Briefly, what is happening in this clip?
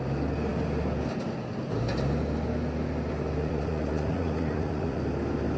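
Komatsu crawler bulldozer's diesel engine running steadily under load as it pushes earth and rock.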